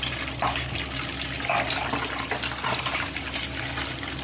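Hot oil sizzling around a whole yellow croaker frying in a wok, with sharp knocks and clicks as a wooden spatula and a second turner go in to flip the fish. The loudest knock comes just under two seconds in, with a few lighter ones after.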